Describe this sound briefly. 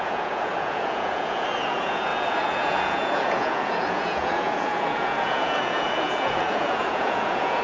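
Football stadium crowd just after a late equalising goal.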